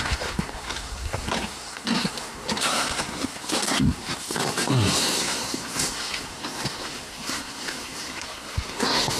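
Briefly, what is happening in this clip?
Footsteps and rustling in dry grass and brush, with scattered small clicks and knocks, in irregular bursts.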